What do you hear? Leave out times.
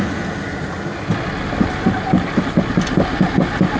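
Jeep Wrangler Rubicon running slowly as it crawls up rocks.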